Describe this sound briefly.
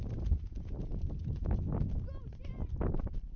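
A ridden horse moving over rough ground: irregular hoofbeats and jolting thumps under heavy wind and handling rumble on the camera's microphone.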